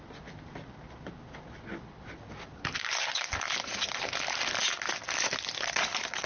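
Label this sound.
card wrapper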